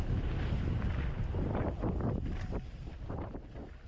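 Wind buffeting the mic of an action camera riding a mountain bike down a dirt trail, with short knocks and rattles from the bike over bumps about halfway through. The sound fades away over the last second.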